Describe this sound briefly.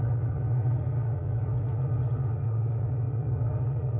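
Steady low room hum from machinery running.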